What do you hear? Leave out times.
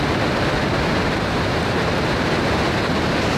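Steady roar of the Genesee River's Upper and Middle Falls pouring into the gorge.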